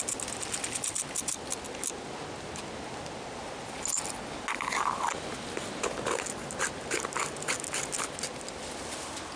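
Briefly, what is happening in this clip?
Split kindling sticks and wood shavings being handled and knocked against a metal tin and the metal box of a homemade ammo-box wood stove. They make a long run of irregular sharp clicks and light wooden knocks, with a few louder knocks in among them.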